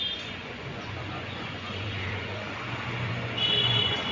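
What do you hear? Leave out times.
Vehicle horns in street traffic.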